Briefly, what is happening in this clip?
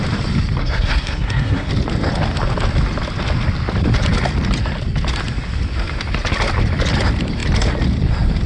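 Mountain bike riding down a rooty dirt trail, heard from a camera on the bike or rider: a continuous low rumble of tyres and wind on the microphone, with frequent knocks and rattles as the bike goes over roots and bumps.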